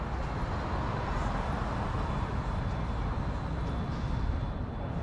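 Steady rush of wind and road noise from riding a bicycle, with a heavy, uneven low rumble like wind buffeting a microphone.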